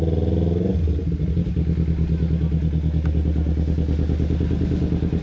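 Kawasaki Ninja 250's parallel-twin engine running at low revs as the bike rolls slowly. The engine note drops about a second in, then settles into a steady throb.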